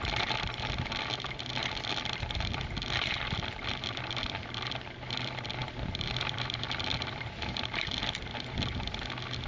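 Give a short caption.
Bicycle riding along a tarmac path, heard from a camera carried on the bike: steady wind and tyre noise with frequent small rattles and knocks.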